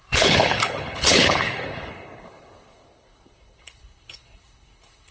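Two shotgun shots from a Tristar Trinity 16-gauge over-and-under, one barrel after the other, just under a second apart, each followed by an echo that fades over about a second.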